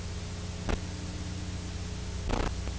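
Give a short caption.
Steady low electrical hum with a couple of faint clicks.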